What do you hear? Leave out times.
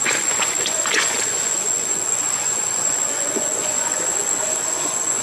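Insects droning steadily, a constant high-pitched whine over a soft hiss.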